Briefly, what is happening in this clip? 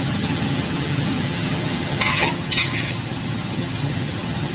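Squid and vegetables simmering and sizzling in a pan over a steady low hum.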